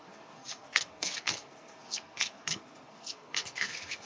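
A deck of tarot cards being shuffled by hand: short, irregular rasps of cards sliding against each other, about three a second.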